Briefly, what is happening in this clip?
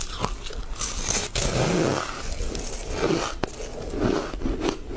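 Close-miked eating: continuous crunching and chewing of a crystal-crusted purple confection, a dense run of crackly crunches with no pauses.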